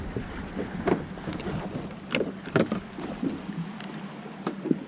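A fishing boat's engine runs steadily with a low hum, under a few scattered sharp knocks and clicks. The low rumble drops away about four seconds in.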